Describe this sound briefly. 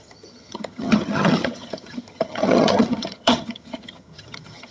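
Hard plastic knocks, clicks and rustling scrapes as the plastic housing and wheel of a Kärcher K4 pressure washer (not running) are handled, turned over and a wheel pulled off.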